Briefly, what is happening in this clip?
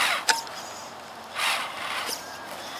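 Traxxas Summit RC truck's electric motor and geared drivetrain whining in stop-start bursts, the pitch rising and falling with the throttle as it crawls over a dirt mound.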